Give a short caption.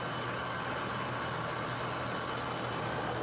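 Bear Cat 1260 feed grinder running under power, its hammer mill, belts and auger turning with a steady mechanical drone.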